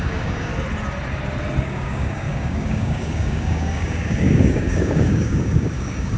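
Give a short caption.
Aircraft tow tractor's engine running as the tug drives past.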